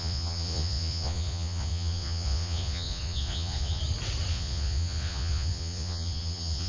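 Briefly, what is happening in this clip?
Steady chorus of insects, a continuous high-pitched buzz that dips briefly now and then, over a low steady rumble, with a few faint short chirps and clicks.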